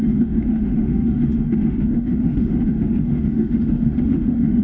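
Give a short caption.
Steady wind and tyre rumble from a time-trial bicycle ridden at speed on asphalt, a constant low hum.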